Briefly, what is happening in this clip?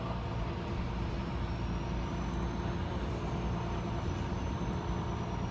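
Onboard sound of a MAN NL323F city bus with a MAN D2066 six-cylinder diesel and ZF EcoLife automatic gearbox, pulling away and running along at a steady pace.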